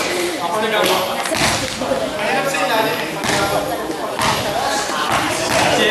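A basketball bouncing on a gym floor, four sharp thuds about a second apart, ringing in a large hall under people talking.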